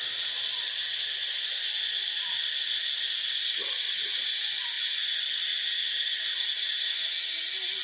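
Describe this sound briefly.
Steady, high-pitched chorus of insects in the trees, with a fast even pulsing in its highest part.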